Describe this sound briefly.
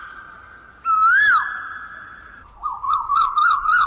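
Asian koel calling.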